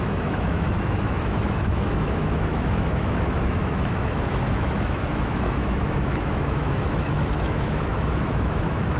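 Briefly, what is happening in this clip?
Pesa Swing low-floor tram standing at a stop, its onboard equipment giving a steady low hum.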